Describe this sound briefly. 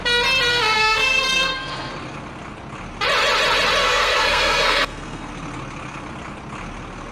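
Truck engine running steadily, broken by horn honks.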